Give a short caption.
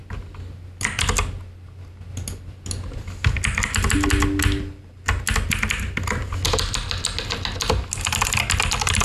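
Typing on a computer keyboard.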